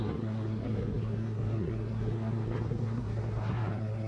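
Yamaha MT-15's 155 cc single-cylinder engine running at a steady cruise through an aftermarket Akrapovic exhaust with its dB killer removed.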